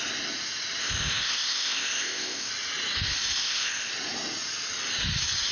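Aerosol can of 3M Super 77 spray adhesive hissing steadily as a heavy coat is sprayed onto foam, the hiss swelling and easing about every two seconds as the can sweeps back and forth.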